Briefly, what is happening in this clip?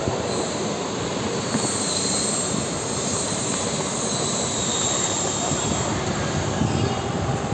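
Steady rushing background noise, with a few faint knocks.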